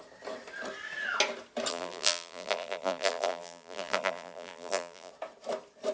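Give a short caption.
Screwdriver working loose the mounting screws of a pump starter's contactor inside a sheet-metal box, with scattered metallic clicks, taps and scrapes of the tool and hardware as the contactor is freed.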